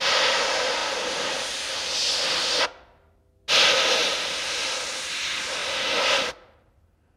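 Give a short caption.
Airbrush spraying black ink.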